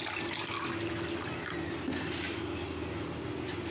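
Water poured from a glass into a bowl of gram-flour pakora mix, splashing mostly in the first second or so, with a single light knock about two seconds in.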